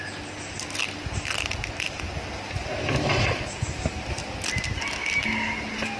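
Dry coconut leaf sheath being peeled by hand from a young coconut palm's stem: faint crackling and rustling with scattered small clicks, busiest in the middle.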